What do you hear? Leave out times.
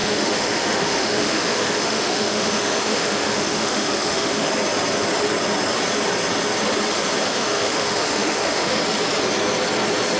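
Blowtorch flame burning steadily with a loud, even rushing hiss.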